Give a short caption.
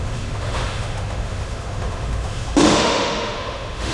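A steady low hum with several bursts of hissing noise.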